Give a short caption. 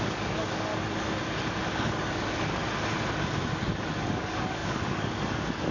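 Steady engine and machinery noise on an airport apron.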